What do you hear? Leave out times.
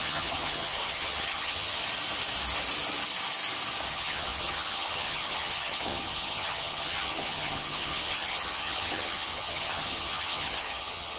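Seasoning paste frying in oil in a large metal pot, a steady hissing sizzle, while a wooden spatula stirs it with soft knocks now and then.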